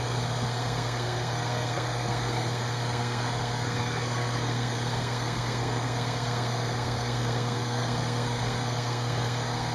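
A steady low hum over an even hiss, unchanging throughout, like a fan or motor running.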